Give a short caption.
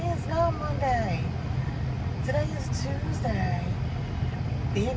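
A woman's voice talking in short stretches over a steady low rumble inside a car.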